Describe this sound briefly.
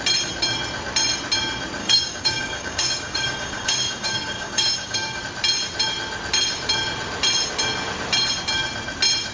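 Level-crossing warning bell of an AŽD 71 signal ringing continuously.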